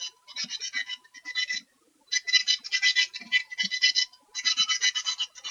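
Scratching and rubbing close to the microphone, in bursts of half a second to a second with short pauses, the longest pause a little after one and a half seconds in.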